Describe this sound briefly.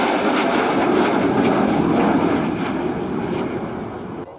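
Twin-turbofan jet engines of a formation of MiG-29 fighters flying past.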